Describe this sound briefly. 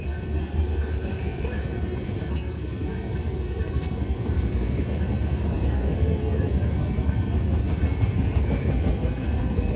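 Freight train of covered hopper, gondola and tank cars rolling past at close range: a loud, steady rumble of steel wheels on rail, with a thin steady squeal and a few sharp clicks.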